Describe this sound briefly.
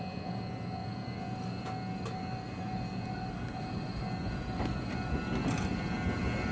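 JR West 105 series electric train of two coupled sets pulling out of a station.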